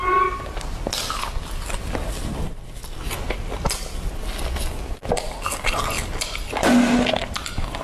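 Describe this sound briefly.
Close-miked mouth sounds of a person biting into and chewing bread, with many small wet clicks and crackles.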